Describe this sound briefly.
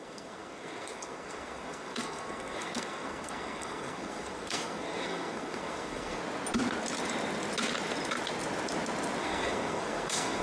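Ice axe picks and crampon front points striking hard waterfall ice as a climber moves up. About ten sharp, irregular strikes over a low steady hiss.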